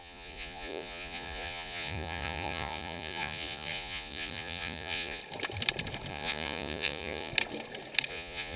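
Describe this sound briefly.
Water sloshing and churning, muffled.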